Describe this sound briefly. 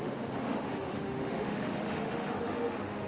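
A steady low hum under an even rushing background noise.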